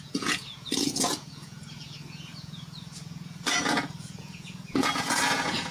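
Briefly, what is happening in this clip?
Metal ladle knocking and scraping against a metal cooking pot and plates as cooked rice is served out, in scattered clinks, with birds chirping faintly.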